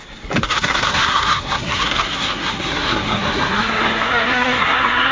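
Tesla-powered 1960s Mini accelerating hard from a standstill: a sudden rush of tyre and road noise about half a second in, then a steady rush with a faint rising whine as it speeds away.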